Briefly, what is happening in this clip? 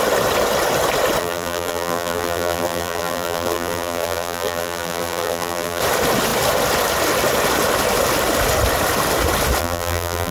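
Small stream of muddy runoff rushing and splashing down little cascades in an eroded dirt gully: a steady rush of water.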